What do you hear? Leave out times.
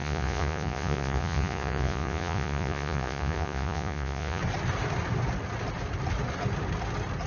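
Steady rumble and rush of a car driving on a wet, hail-covered road, heard from inside the cabin, with rain and hail hitting the windshield and roof.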